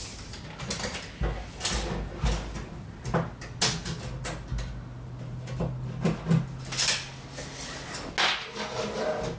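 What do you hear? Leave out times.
Tape measure and pencil handling against a particleboard cabinet back while measuring and marking: scattered clicks, scrapes and light knocks.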